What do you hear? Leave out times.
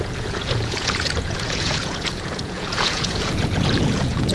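Choppy lake water splashing and slapping against a kayak's bow, with wind rumbling on the microphone.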